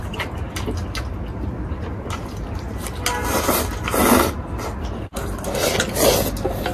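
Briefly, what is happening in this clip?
Close-up eating sounds: slurping noodles and soup from a steel bowl, with chewing.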